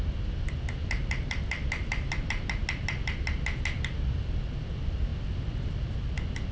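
A small riveting hammer's cross-peen tapping quickly, about five light, ringing metal taps a second, on a tube rivet in a copper disc resting on a steel bench block, flaring and texturing the rivet head. The tapping starts about half a second in, pauses midway and starts again near the end, over a steady low background rumble.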